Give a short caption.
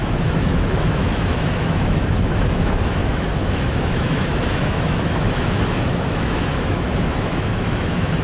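Strong gusting wind buffeting the microphone over choppy, wind-driven lake waves.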